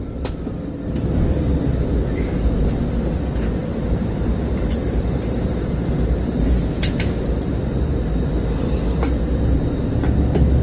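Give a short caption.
MAN Lion's City Ü diesel city bus running at low speed with a steady low drone, with a few sharp clicks scattered through.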